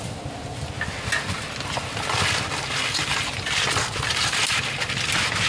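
Rustling of conifer boughs and small crackles and snaps of dry twigs as the boughs are pushed into a woven twig wreath frame by hand, a scatter of sharp little clicks that gets busier about one and a half seconds in.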